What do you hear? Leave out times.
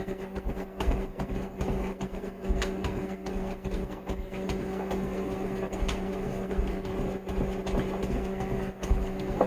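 Steady low hum of a running household appliance, with scattered faint thumps and rustles from movement.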